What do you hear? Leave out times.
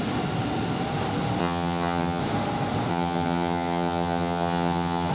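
Metro train running, heard from inside the carriage: a steady rumble of wheels on rail, with a faint whine that slowly rises in pitch as the train gathers speed.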